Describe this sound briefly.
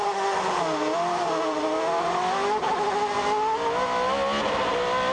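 Osella FA30 sports-prototype race car's engine, heard onboard under full acceleration up a hill-climb course.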